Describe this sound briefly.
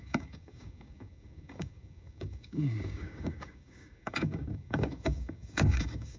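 Flat-blade screwdriver prying and scraping at a jammed VW Passat B8 boot lock latch, with irregular clicks and knocks of metal and plastic as the caught latch hook is levered back.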